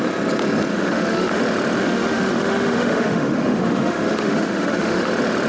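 Bajaj Pulsar 125 motorcycle on the move: its single-cylinder engine running steadily under a loud rush of wind on the microphone.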